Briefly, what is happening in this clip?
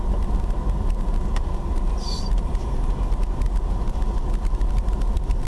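Car driving along an unpaved dirt road, heard from inside the cabin: a steady low rumble of engine and tyres, with many small ticks and rattles and a faint steady high tone.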